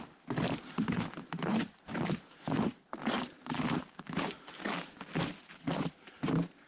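Boots crunching in fresh snow on a wooden plank boardwalk: steady walking footsteps, about two a second.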